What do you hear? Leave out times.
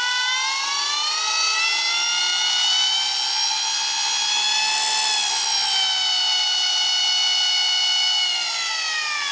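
Golden Motor 5 kW 48 V electric outboard motor.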